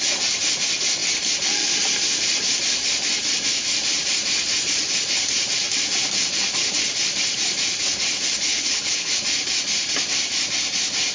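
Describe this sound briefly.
Vintage workshop-type single-cylinder horizontal steam engine running steadily on live steam, its exhaust hissing in a fast, even rhythm.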